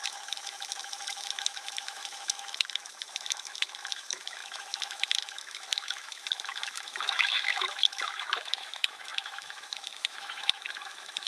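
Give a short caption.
Underwater ambience picked up by a submerged camera: a steady hiss full of small crackles and clicks, with a faint steady tone that comes and goes.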